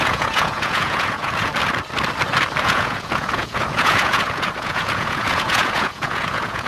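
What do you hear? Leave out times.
Rushing wind and running noise from a moving passenger train, heard from the open door of a coach with the air rushing past the microphone.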